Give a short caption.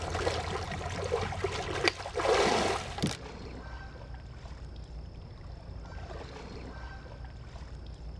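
Water splashing and sloshing as a person wades through a shallow creek.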